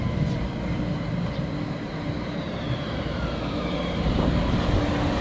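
Kumamoto City 9700-type low-floor tram pulling in close alongside the platform, a steady low rumble over the rails, with its motor whine falling in pitch as it slows to a stop.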